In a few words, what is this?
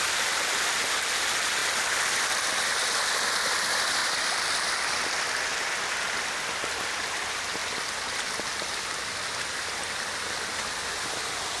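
sewer overflow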